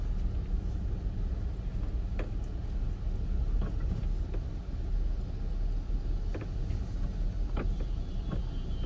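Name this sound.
car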